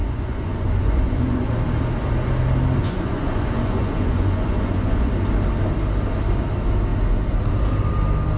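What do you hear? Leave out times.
Steady low rumble of a diesel limited-express railcar running along the line, heard from inside its toilet compartment.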